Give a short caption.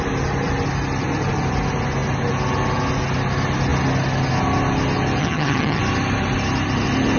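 Ford Mustang S550 engine heard from inside the car, cruising at a steady drone.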